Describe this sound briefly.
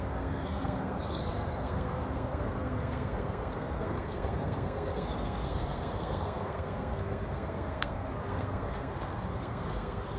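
Footsteps walking on a tarmac path over a steady outdoor background hiss, with small birds chirping now and then.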